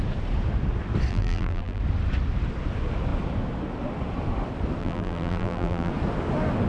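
Steady wash of waves against the inlet rocks, with wind buffeting the microphone.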